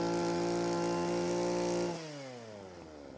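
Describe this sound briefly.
Echo SRE2350 23cc two-stroke brush cutter engine revved to full throttle and held there.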